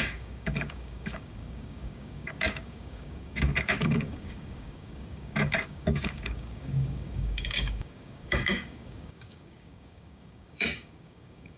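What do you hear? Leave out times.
Small plastic and tin miniature kitchen pieces clicking and tapping as they are set down and fitted together on a toy table and counter. The light clicks come irregularly, singly or in quick little clusters, with short quiet gaps between.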